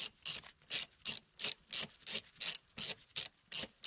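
Ratchet wrench with a 10 mm socket and extension, set to loosen, backing out a bolt: a short rasping run of ratchet clicks on each back-swing of the handle, about three a second.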